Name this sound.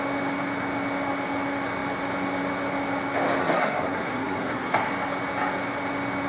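welding arc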